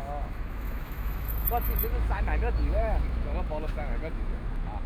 Dongcheng Rd., Pudong New Area - At intersection
Traffic signal sounds, Binaural recording, Zoom H6+ Soundman OKM II
Shanghai, China, 21 November 2013